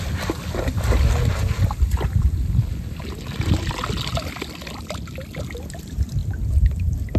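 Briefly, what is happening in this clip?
Water trickling and splashing in irregular bursts from a mesh trap net holding live prawns and a crab as it is handled at the surface, over a low rumble.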